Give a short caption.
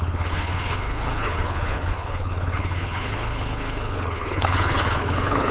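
Dafra Next 300 motorcycle engine running under way and accelerating.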